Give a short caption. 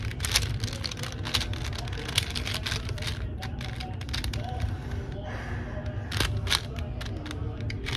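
A plastic 4x4 puzzle cube being turned fast by hand: an irregular run of quick clicks and clacks as its layers snap round, some turns in quick bursts.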